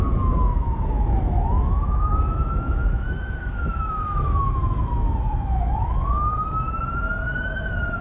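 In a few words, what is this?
siren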